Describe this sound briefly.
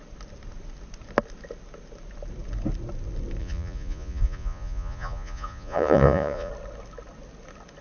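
Muffled underwater gurgling and sloshing as heard by a camera in a waterproof housing, with scattered small clicks.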